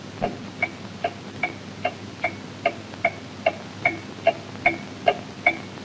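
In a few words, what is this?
ticking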